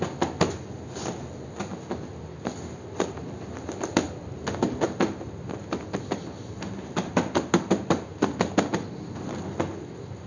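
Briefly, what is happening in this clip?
Stiff-bristled push brush scrubbing a soapy, soaked carpet, back-and-forth strokes through thick foam.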